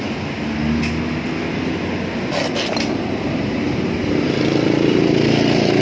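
An engine running steadily in the background, growing louder about four and a half seconds in and loudest near the end, with a few light clicks and knocks from a handled object.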